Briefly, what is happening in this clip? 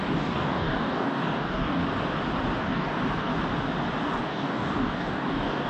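Steady, even rushing outdoor noise of wind and distant sea.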